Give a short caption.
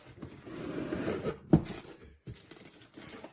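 Cardboard flaps of a sewing-machine box being pulled open by hand, scraping and rustling.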